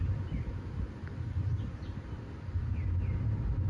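Low, distant rumble of a Falcon 9 rocket's engines, rising and falling and growing somewhat louder near the end. Over it a bird chirps repeatedly in short falling notes.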